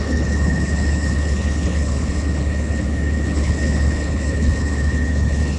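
Garden-hose spray nozzle jetting water onto an air-conditioner condenser coil to rinse it: a steady spraying hiss over a constant low drone, with a thin steady high tone throughout.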